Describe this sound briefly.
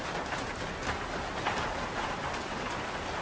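Steady rain, a dense, even patter of countless individual drops.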